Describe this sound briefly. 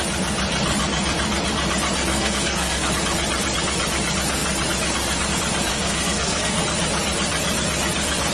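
Large sawmill band saw running steadily while keruing timber is fed through it.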